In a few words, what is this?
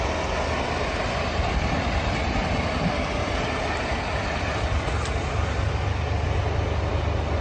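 truck engine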